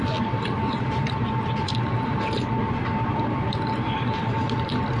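A metal spoon stirring and scooping in a plastic cup of dessert, making scattered light clicks and scrapes, with chewing. A steady high-pitched hum and a low hum run underneath.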